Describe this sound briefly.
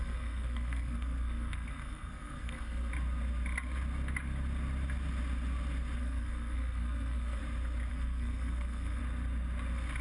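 Wind rushing over a wing-mounted action camera in hang glider flight: a heavy, low buffeting rumble that swells and eases in long gusts, with faint scattered ticks over it.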